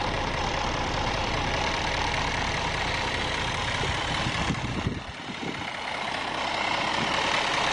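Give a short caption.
Scania R410 truck's 13-litre straight-six diesel idling steadily.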